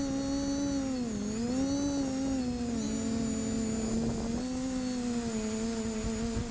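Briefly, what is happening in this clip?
Multirotor drone's brushless motors and propellers, driven by ZTW Spider 40A ESCs on SimonK firmware, whining steadily in flight as heard from the onboard camera, with a rough rumble of wind underneath.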